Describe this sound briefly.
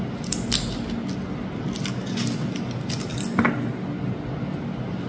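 Scattered small clicks and ticks.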